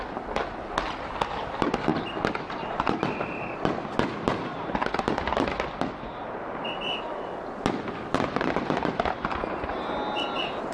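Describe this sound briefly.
Fireworks star mine, a rapid-fire barrage of launches and shell bursts with many sharp bangs in quick succession.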